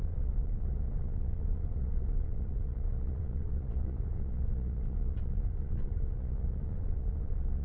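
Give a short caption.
Recovery truck winch pulling a car up onto the flatbed.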